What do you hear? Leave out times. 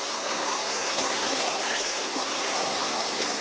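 Stream water rushing steadily down a small rock cascade, a continuous even splashing.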